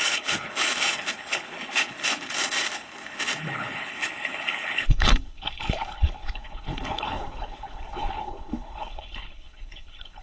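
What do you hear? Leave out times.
Water sloshing and trickling, with scattered sharp knocks and clicks.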